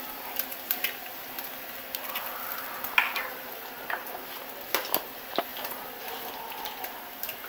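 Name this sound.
egg cracking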